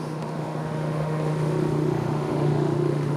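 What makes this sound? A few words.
vehicle engine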